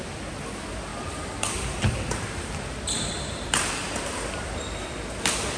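Badminton doubles rally: rackets strike the shuttlecock three times, about two seconds apart, with a heavy footfall thud about one and a half seconds in and sneakers squeaking on the court floor near the middle, over steady hall noise.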